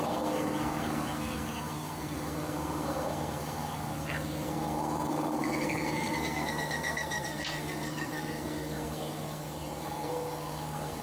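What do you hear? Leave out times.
Gambel's quail hen clucking softly while brooding her chicks, short low notes now and then, with faint high peeps.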